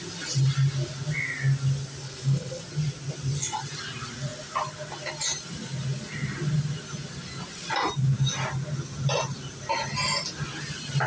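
Scattered clinks and knocks of a metal utensil against a griddle while a paratha cooks, the sharpest about seven and a half seconds in, over a low steady hum and faint hiss.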